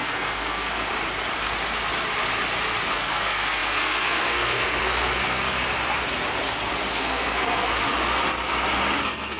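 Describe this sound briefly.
Heavy trucks and motorcycles passing on a wet road: steady engine and tyre noise.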